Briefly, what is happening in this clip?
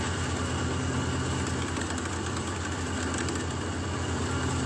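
M816 wrecker's six-cylinder diesel engine running steadily while the rear drag winch reels 3/4-inch steel cable onto its drum through the level wind.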